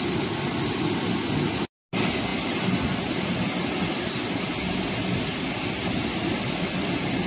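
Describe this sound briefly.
Industrial air-bubble sweet corn washing machine running: a steady, unchanging mechanical noise from its air blower, agitated wash water and mesh belt conveyor drive.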